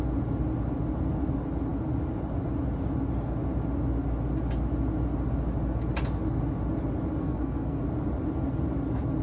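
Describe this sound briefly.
Steady cabin noise of a Boeing 737-800 in flight on approach: the CFM56-7B engines' hum blended with rushing airflow, a strong low drone under a few faint thin steady tones.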